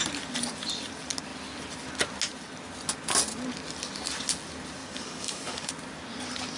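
Scattered light metallic clicks and taps of small watchmaker's tools being handled, about seven in all, the sharpest a little before two and a half seconds in, over a faint steady hum.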